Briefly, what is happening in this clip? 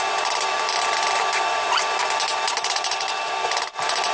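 Kitchen knife chopping garlic on a plastic cutting board: irregular sharp taps in clusters.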